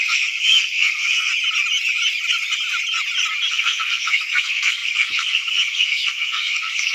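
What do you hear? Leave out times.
A large flock of young domestic ducks quacking all at once, a dense, unbroken chorus of many overlapping calls.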